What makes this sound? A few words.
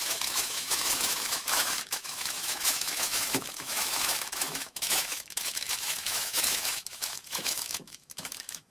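aluminum foil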